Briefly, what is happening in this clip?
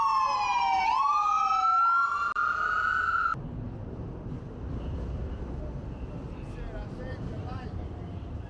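Ambulance siren wailing.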